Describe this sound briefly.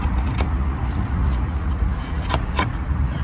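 Light metallic clicks and knocks as a cast metal engine mount bracket is worked loose and lifted out of a car's engine bay by hand.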